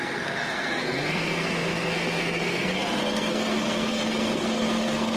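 Planetary stand mixer running with its flat paddle beater through thick cake batter. The motor hum steps up in pitch about half a second in and again about two and a half seconds in, as the speed is turned up.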